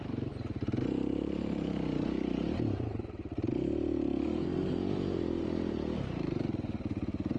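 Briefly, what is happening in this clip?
Enduro dirt bike engine revving up and down repeatedly as the rider works the throttle over a rough, muddy woodland trail.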